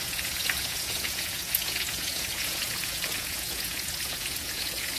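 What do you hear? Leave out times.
Cornmeal-coated catfish fillets frying in hot canola oil in a skillet: a steady sizzle thick with fine crackling pops.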